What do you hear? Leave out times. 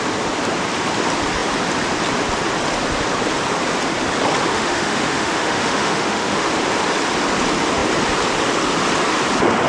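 Rushing river water.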